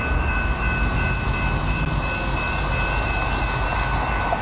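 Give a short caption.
Diesel freight locomotive air horn sounding in repeated chord blasts over the steady rumble of a moving freight train.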